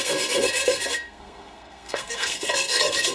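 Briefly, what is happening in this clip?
A stiff hand brush scrubbing rust off a cast-iron Dutch oven lid in six bouts of hard back-and-forth scraping, with short pauses between them.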